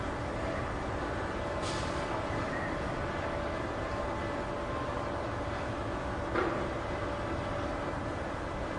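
Wind blowing steadily, a low rushing rumble with a faint steady whistle in it. A short knock comes about two-thirds of the way through.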